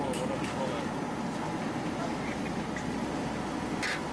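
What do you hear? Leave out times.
Chicken, onion and carrot sizzling steadily in a large wok, with a few sharp metal scrapes of a spatula against the pan, under background chatter.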